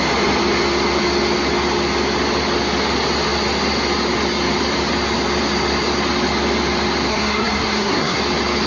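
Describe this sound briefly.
Ninja Professional countertop blender motor running steadily with a whine as it purées a jug of tomato salsa.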